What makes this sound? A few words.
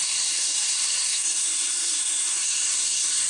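grinder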